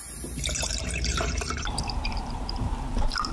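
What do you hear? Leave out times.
Clear liquid poured from a jug into a glass jar, splashing and trickling.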